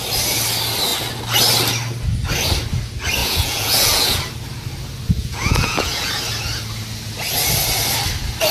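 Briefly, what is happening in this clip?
Losi Baja Rey RC truck's electric motor whining in repeated throttle bursts.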